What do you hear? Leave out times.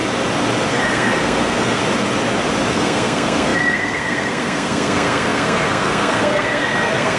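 Steady running noise from a Mazak Megaturn vertical turning lathe.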